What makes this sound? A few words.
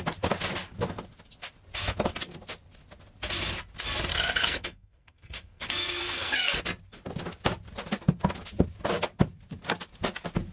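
power drill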